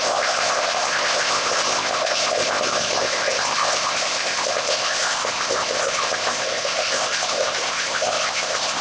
Soundscapes > Nature
Stream in Forest water closeup
Small Stream in a Forest
Liquid, Stream, Water